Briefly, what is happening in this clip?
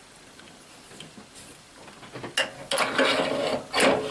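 Small metal lathe running and turning a metal shaft, a steady motor hum under the noise of the cut.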